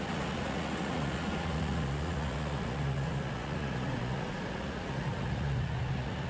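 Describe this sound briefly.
East Midlands Railway intercity diesel train's engines running as the train moves slowly along the platform.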